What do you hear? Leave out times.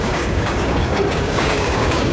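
A slow freight train's boxcars roll steadily past, their wheels clacking irregularly over the rail joints.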